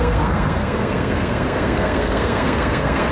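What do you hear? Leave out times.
A city tram passing close by.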